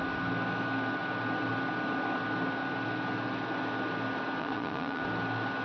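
Electric fan or blower running steadily: an even rushing hiss with a thin constant motor whine and a low hum, unchanged throughout.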